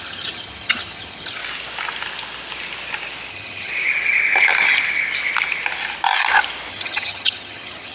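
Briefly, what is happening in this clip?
A metal spoon scraping and tapping against a steel plate while picking flesh off a steamed fish.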